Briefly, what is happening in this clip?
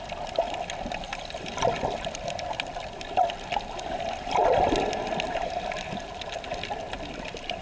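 Shallow sea water heard underwater: a steady muffled hiss and sloshing, broken by many scattered sharp clicks.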